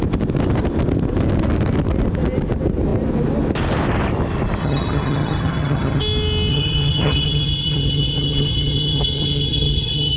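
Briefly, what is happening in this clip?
Riding a 125 cc scooter at speed: wind buffeting the microphone over the engine and road noise.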